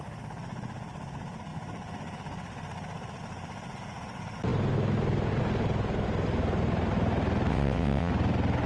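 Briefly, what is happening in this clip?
MV-22 Osprey tiltrotor's twin turboshaft engines and proprotors running, heard over several cut-together shots.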